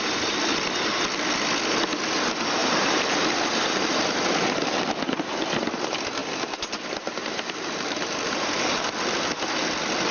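Ride-on live steam Shay locomotive and its cars running along the track: a steady noisy running sound with a few sharp clicks.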